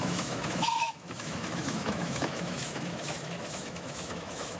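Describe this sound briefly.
Miniature 15-inch-gauge steam locomotive running light.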